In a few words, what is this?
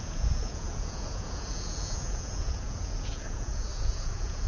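insects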